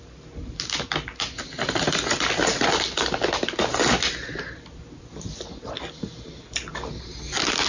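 Plastic candy bag crinkling and crackling in quick clusters of small clicks as hands reach into it. It runs from about a second in to about four seconds in, goes quieter, then comes again near the end.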